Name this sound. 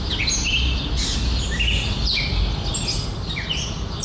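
rooster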